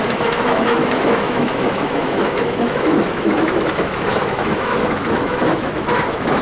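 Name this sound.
roller door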